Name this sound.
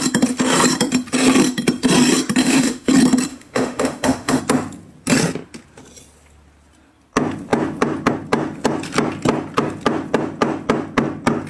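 frost scraping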